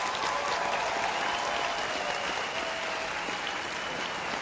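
Large audience applauding: a dense, steady wash of clapping.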